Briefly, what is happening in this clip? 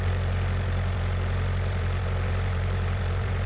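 Skid steer's engine idling steadily, an even, unchanging hum.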